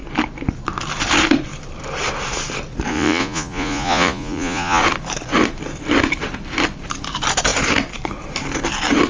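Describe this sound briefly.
Ice being bitten and chewed close to the microphone: a clear ice cube and white chunks of ice crunch and crack in quick succession.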